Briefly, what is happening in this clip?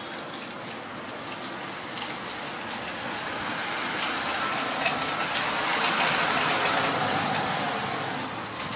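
Steady rain falling and dripping on a wet porch and yard, with many small drop ticks.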